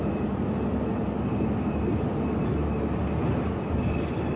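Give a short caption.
Interior noise of a New Flyer XN60 articulated bus under way: its Cummins Westport ISL G natural-gas engine and road noise running steadily.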